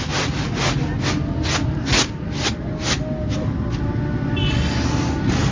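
Uncooked rice grains swishing across a woven bamboo winnowing tray as it is shaken and tossed, in even strokes about two a second, turning into a steadier rustle near the end.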